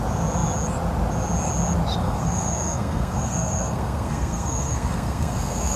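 A high-pitched chirp repeating about once a second, each chirp about half a second long, over a low steady rumble.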